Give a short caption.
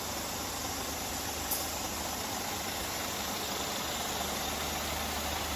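Scania G400 tipper truck's turbocharged diesel engine idling steadily, a low even hum.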